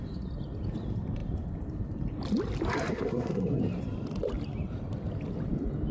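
Water splashing for a second or so about halfway through, then a short plop: a large hooked carp thrashing in the shallows at the bank, already tired out from the fight.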